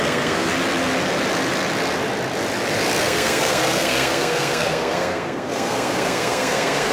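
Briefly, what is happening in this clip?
Several flat track racing motorcycles on a dirt oval, engines revving up and down as the riders slide through the turns.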